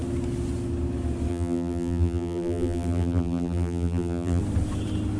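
Car engine and road noise heard from inside a moving car's cabin: a steady low drone whose pitch climbs slowly, then drops a little just past three and a half seconds in.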